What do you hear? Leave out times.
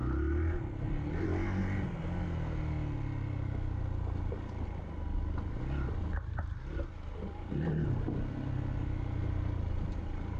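Hero Xpulse 200's single-cylinder engine running at low speed off-road.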